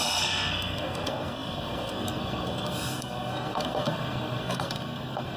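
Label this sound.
cordless drill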